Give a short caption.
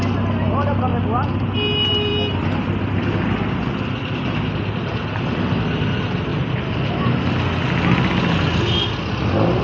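Busy market street: motorcycle and minibus engines running under people talking.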